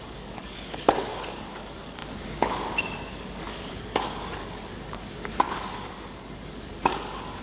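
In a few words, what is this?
tennis ball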